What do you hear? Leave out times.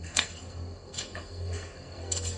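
Long-handled garden hoe chopping into dry, loose soil: a few sharp strikes, each a short while after the last, over a steady low hum.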